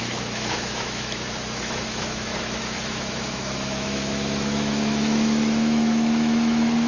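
Car engine running, heard from inside the cabin while driving on a dirt road, with a steady haze of road noise. Past the halfway mark the engine note rises gradually and grows louder as the car picks up speed.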